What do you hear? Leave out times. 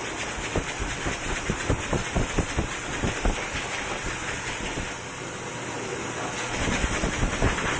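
Pet grooming dryer blowing a strong stream of air through its hose nozzle over a wet cat's fur, a steady rushing with irregular gusts buffeting the microphone.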